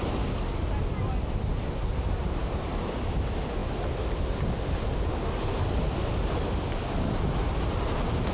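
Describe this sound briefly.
Ocean surf breaking and washing against a rocky shore, a steady rushing wash, with wind buffeting the microphone.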